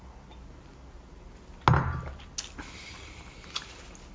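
A ceramic mug set down hard on a wooden table: one sharp knock about two seconds in, followed by a couple of faint clicks.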